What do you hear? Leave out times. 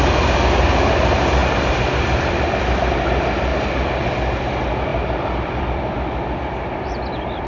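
Freight train of empty hopper wagons rolling past on the rails while the diesel engine of the Class 97/3 (rebuilt Class 37) locomotive hauling them draws away. The whole sound fades steadily into the distance.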